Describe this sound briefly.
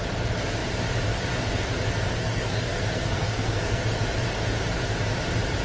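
Steady low hum and airy hiss of a heat pump's indoor air-handler fan running, with the electric backup heat strips not yet switched on.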